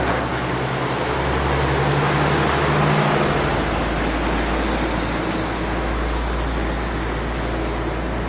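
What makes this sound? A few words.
truck engine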